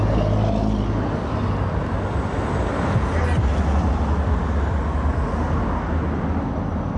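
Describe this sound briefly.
Heavy trucks driving past in a slow convoy, their diesel engines rumbling and swelling as each passes.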